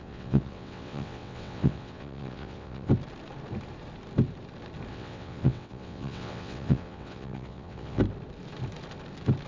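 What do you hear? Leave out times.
Storm wind gusting to about 50 mph with heavy rain, an even noise loud on the microphone. After a cut the rain is quieter.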